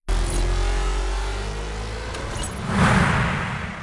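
Sound-designed logo sting: a deep rumble starts suddenly with a slowly rising tone over it, swelling into a whoosh about three seconds in, then fading out.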